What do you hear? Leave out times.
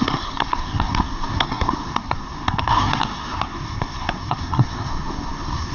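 Riding noise from a bicycle camera: a steady rumble of wind and road.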